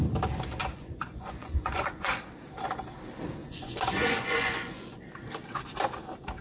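Plastic toy ambulance being handled and turned in the hands: irregular clicks, knocks and rubbing of hard plastic, with a few sharp clicks and a short scratchy scrape about halfway through.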